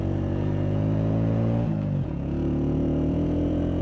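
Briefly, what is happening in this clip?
Motorcycle engine running on the move, its note rising and falling in pitch several times as the rider works the throttle and gears.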